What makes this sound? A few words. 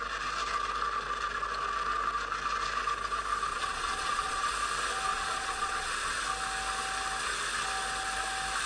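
hiss and beeping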